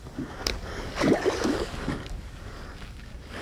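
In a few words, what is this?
fish splashing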